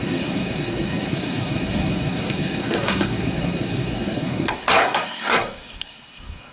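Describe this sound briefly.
Turkey taco meat sizzling in a frying pan on a propane camp stove.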